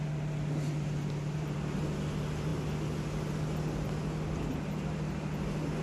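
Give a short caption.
Bus engine running with a steady low drone, heard from inside the cabin while driving, with an even hiss of tyres on a wet road.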